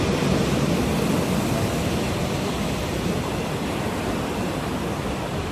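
Electric commuter train rolling past close by: a steady rush of wheel and running noise on the rails, easing slightly.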